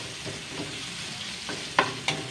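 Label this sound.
frying food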